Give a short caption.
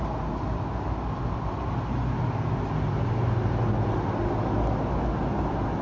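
Steady low background rumble, like distant road traffic.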